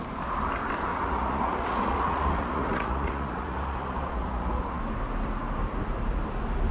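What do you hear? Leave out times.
Steady road and wind noise from riding along a street: a continuous low rumble with a few faint clicks, and traffic around it.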